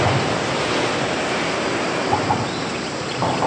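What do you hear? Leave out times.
Steady rushing noise of wind on the microphone mixed with the distant running of an approaching electric freight train.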